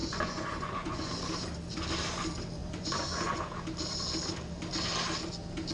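Lely Astronaut A5 milking robot working to attach its teat cups: a steady machine hum with rasping air hisses that come and go about once a second.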